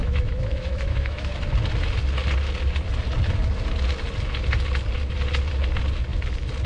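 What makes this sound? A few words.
wind noise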